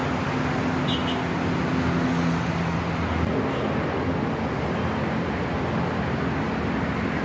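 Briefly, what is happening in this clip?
Steady dense road traffic from a busy multi-lane city road, motorcycles, cars and buses going by.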